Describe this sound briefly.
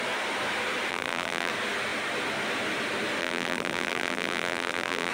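Pressure washer spraying a water jet into a car's front grille and air-conditioning condenser, a loud steady hiss with no breaks.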